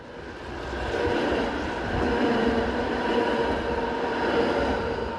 Soundscapes > Urban
Tram passing Recording 43
The sound comes from a tram moving along steel rails, produced mainly by wheel–rail contact, the electric drive, and braking systems. It is characterized by a low-frequency rolling rumble, and rhythmic rail noise with occasional high-pitched braking squeals as the tram passes. The recording was made outdoors near a tram line in Hervanta, Tampere, using recorder in iPhone 12 Pro Max. The purpose of the recording is to provide a clear example of a large electric vehicle pass-by for basic audio processing and movement-related sound analysis.
Rail, Train, Tram